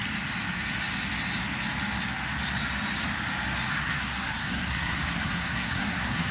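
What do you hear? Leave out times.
John Deere 4066R compact tractor's diesel engine running steadily under load while pulling a 6-foot bush hog (rotary cutter) through tall grass.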